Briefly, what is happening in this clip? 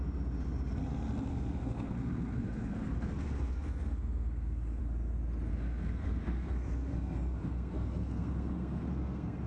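Loaded logging trucks passing on a highway.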